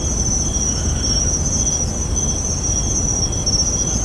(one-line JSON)
{"title": "Zhongxing Rd., Guanyin Dist., Taoyuan City - Insects sound", "date": "2017-09-20 23:35:00", "description": "Late night street, Grass, Insects, Zoom H2n MS+XY", "latitude": "25.04", "longitude": "121.08", "altitude": "12", "timezone": "Asia/Taipei"}